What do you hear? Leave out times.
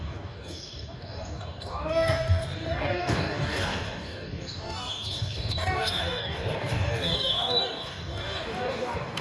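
Busy gymnasium sound during a volleyball match: many overlapping voices of players and spectators calling and chattering, echoing in the large hall, with balls bouncing on the hardwood floor and short squeaks of sneakers on the court.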